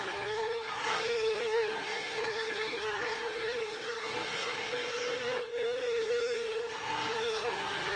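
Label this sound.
table saw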